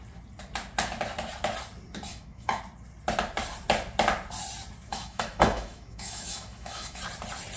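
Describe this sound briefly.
A spoon stirring and scraping a thick cheese and egg filling in a mixing bowl: irregular soft knocks and scrapes.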